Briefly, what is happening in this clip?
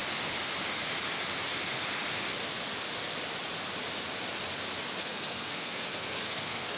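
Steady rush of water from small cascades pouring over boulders and rock slabs in a rocky stream.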